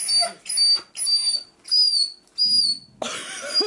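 A dog whining: a quick run of about six high-pitched whines, roughly two a second, the later ones longer and dropping in pitch at their ends.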